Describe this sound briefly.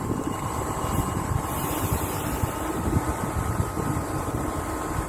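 DART electric commuter train running on the line beside the platform: a steady hum and rumble with faint steady tones from its electrical equipment.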